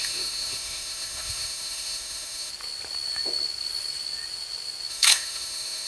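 A single camera shutter click about five seconds in, over a steady high-pitched tone and a few faint scattered ticks.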